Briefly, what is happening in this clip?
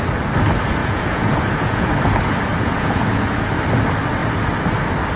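Car travelling at motorway speed: steady low road rumble with tyre and wind noise.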